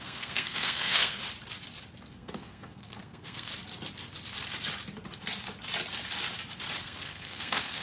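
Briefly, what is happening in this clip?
Thin wrapping paper crinkling and rustling in irregular bursts as it is pulled off and peeled back from a shoe box.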